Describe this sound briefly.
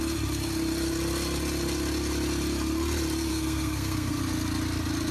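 Yamaha PW50's 49cc two-stroke single-cylinder engine running at a low, steady throttle while riding, its note dipping briefly and picking up again a few times as the throttle is eased off and on.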